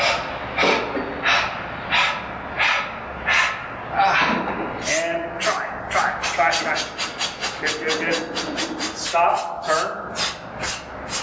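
A man breathing hard and fast through the mouth from the exertion of a high-intensity leg press set. The breaths come about one and a half a second at first, quicken to about three a second in the middle, then slow again, and a few are voiced.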